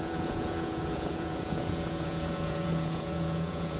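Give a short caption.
Outboard motor running at a steady cruising speed, driving a small aluminium boat over the water: an even engine hum that holds its pitch, with wind buffeting the microphone.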